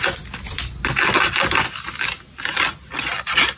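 Cardstock being handled on a craft table: a series of light paper rustles, scrapes and taps, busier at first and thinning out in the second half.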